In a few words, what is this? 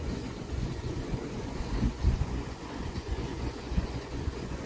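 wind noise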